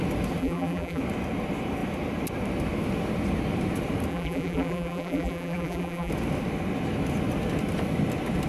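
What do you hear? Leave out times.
Cabin noise inside a Boeing 737-800 taxiing: a steady rumble from its CFM56 turbofan engines at low thrust and the aircraft rolling along the taxiway.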